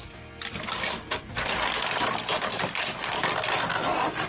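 Hard plastic toy railway track sections clicking and clattering against each other and against a thin plastic packaging tray as they are pulled out of it. The clicks are sparse at first and come thick and fast from about one and a half seconds in.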